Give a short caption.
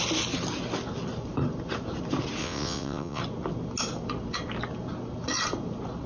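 A person chewing pad thai noodles with small wet mouth clicks, and a fork now and then tapping and scraping on a plate.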